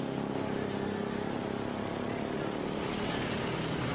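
Diesel truck engine idling steadily. From about two seconds in, a hiss of tyres on wet asphalt rises as a motorcycle approaches and passes close by near the end.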